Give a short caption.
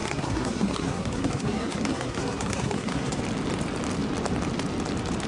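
Severe thunderstorm downpour with hail: a steady roar thick with sharp ticks of stones and drops striking.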